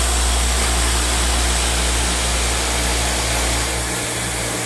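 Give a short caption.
ZYJ-620 cable clip and nail assembly machine running, its vibratory bowl feeders giving a steady mechanical hum.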